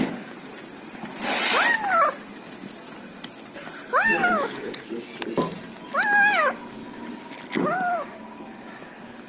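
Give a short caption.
A hungry tabby kitten meowing while it is bottle-fed.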